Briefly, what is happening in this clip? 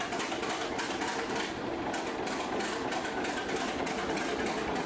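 Mirrlees U type stationary diesel engine running on its first run, with distinct, regular exhaust beats over a steady drone.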